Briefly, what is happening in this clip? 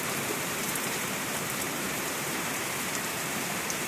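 Heavy downpour: rain falling steadily and evenly.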